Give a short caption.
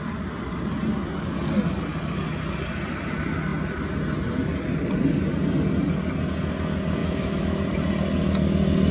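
Road vehicle engines running along a highway.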